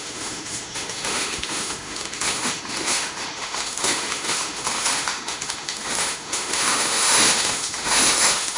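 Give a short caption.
Gift packaging rustling and crinkling as it is unwrapped by hand: a run of irregular rustles.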